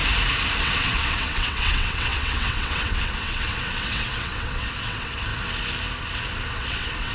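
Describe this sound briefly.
ATV engine running steadily under way on a gravel track, with tyre noise over loose stones and wind buffeting the microphone.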